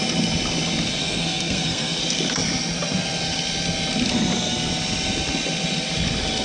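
Kristal electric deep-drop reel's motor whirring steadily as it winds a hooked fish up from the bottom, over a low rumble. A single sharp tick about two seconds in.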